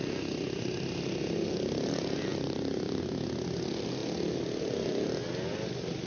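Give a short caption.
Motorcycle engine revving up and down again and again, its pitch rising and falling in quick sweeps as the bike accelerates hard and brakes between tight turns.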